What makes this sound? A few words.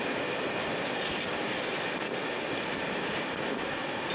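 train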